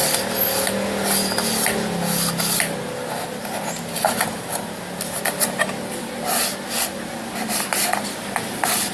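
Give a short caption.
Thin tin cans being handled, turned and set down on a stone countertop.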